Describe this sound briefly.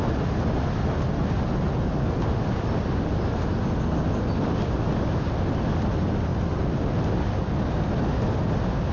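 Steady low rumble of a moving car's engine and tyres on the road, heard from inside the car.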